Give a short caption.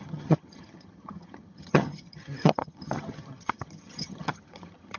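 Keys jangling amid an irregular string of sharp clicks and knocks and rustling.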